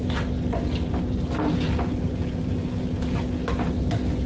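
Seitan and vegetable stir fry being stirred in a hot pan after soy sauce is added: a faint sizzle with irregular clicks and scrapes of the utensil against the pan, the sharpest about one and a half seconds in, under a low steady hum.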